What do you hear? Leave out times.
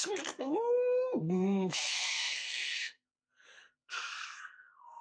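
A man's unaccompanied wordless vocal improvisation. It opens with quick mouth clicks and pops.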